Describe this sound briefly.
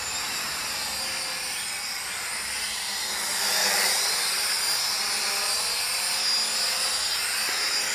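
Small electric motors of a Feng Niu FN668 toy flying car/quadcopter giving a thin, high whine.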